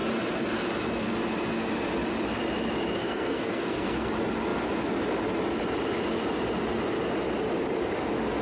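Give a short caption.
New York City subway train at the platform, first a steady hum while it stands.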